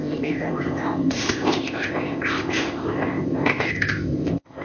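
A hen's egg cracked and dropped into a bowl of rice-flour batter, then a metal spoon clicking and squishing through the wet batter, over a steady low hum.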